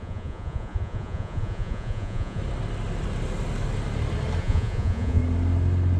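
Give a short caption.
Cupra Ateca with its 2.0 TSI turbocharged four-cylinder driving past on a wet, slushy road.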